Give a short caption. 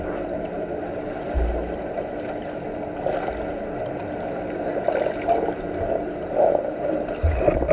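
Muffled underwater rumble of water heard through a submerged camera.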